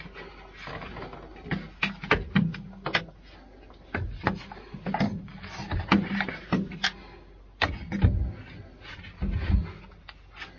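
Milwaukee cordless ratchet working a bolt, its motor running in several short bursts, among irregular clicks and knocks of the tool against metal fittings.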